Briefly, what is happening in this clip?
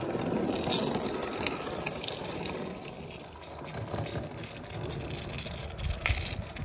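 Live-steam 16mm-scale Hunslet quarry tank model locomotive running along garden-railway track, with its train of small slate wagons rattling over the rails.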